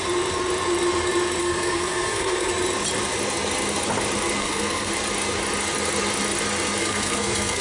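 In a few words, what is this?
stand mixer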